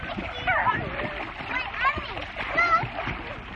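Water splashing and churning as children thrash about in an inflatable pool, with children's voices calling out briefly again and again over the splashing.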